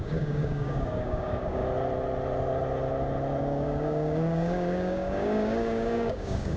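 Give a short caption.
Turbocharged four-cylinder engine of a tuned Lancia Delta Integrale 16v at full throttle on track. The revs climb in long pulls through the gears, each upshift a brief break with a sharp crack, and the engine eases lower between the pulls.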